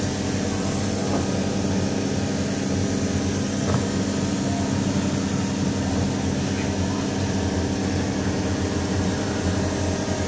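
Steady low mechanical hum with an even hiss over it, with a faint click or two.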